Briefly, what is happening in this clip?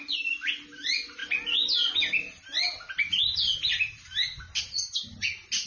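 Long-tailed shrike singing at full speed.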